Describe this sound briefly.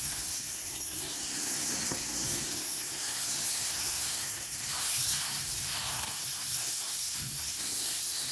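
A pressurised spray hissing: a few short bursts.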